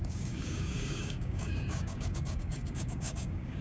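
Pencil drawing on paper: faint scratching of many short, quick strokes.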